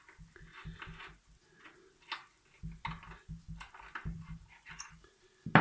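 A snapped lawnmower blade-bar bolt being turned out by hand with a screw extractor: irregular small metal clicks and scrapes with soft handling thuds, and one sharper, louder click just before the end.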